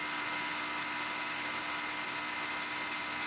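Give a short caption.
Tormach Duality CNC lathe on a PCNC 1100 mill turning an aluminium spike, taking short roughing passes: a steady machine whine with several held tones.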